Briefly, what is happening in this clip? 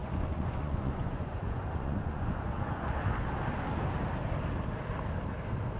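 Wind buffeting the microphone of a moving vehicle: a heavy, steady rumble.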